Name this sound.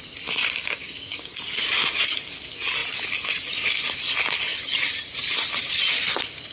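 leaf rustling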